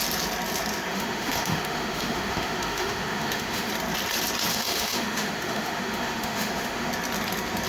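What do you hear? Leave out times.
Light clicking and rattling of small items being handled at a table.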